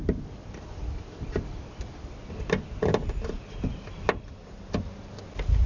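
Scattered light clicks and taps of plastic trim clips and fasteners as a felt trunk-lid liner panel is pressed into place by hand, about a dozen irregular clicks over a low rumble that is strongest at the start and again near the end.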